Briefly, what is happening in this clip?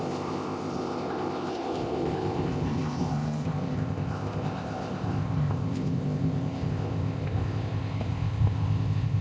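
GT40 replica race cars' engines under hard acceleration, the note climbing again and again as they rev up through the gears.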